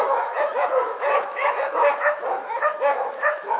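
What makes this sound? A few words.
puppy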